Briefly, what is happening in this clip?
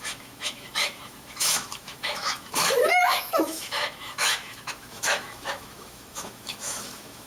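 Small dogs, a Shih-tzu/Maltese and a Yorkie/Maltese mix, panting and whimpering in an excited greeting.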